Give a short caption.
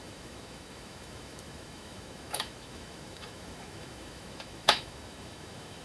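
Three sharp, separate clicks of a screwdriver and small screws against a Dell laptop's plastic and metal casing as screws are fitted.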